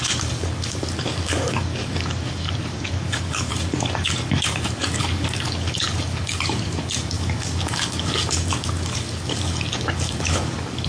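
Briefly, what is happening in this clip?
Close-miked biting and chewing of crab: irregular sharp clicks and mouth sounds.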